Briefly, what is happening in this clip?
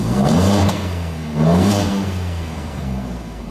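Ford Ranger Raptor's 3.0-litre twin-turbo V6 revved through a prototype aftermarket dump-pipe exhaust: three quick blips that rise and fall in pitch.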